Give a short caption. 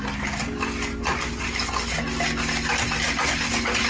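Wire whisk stirring runny banana-bread batter in a mixing bowl, the wires clicking and scraping against the bowl in quick irregular strokes.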